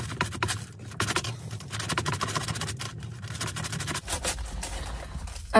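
Fork and knife sawing through a glazed doughnut and scraping against its cardboard box, a quick run of irregular scratches that stops about four seconds in.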